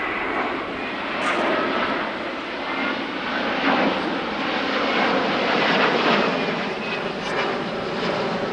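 Airbus A350-900 airliner flying a display pass overhead, its two Rolls-Royce Trent XWB turbofans giving a steady jet noise with faint, thin whining tones over it. The noise swells a little toward the middle.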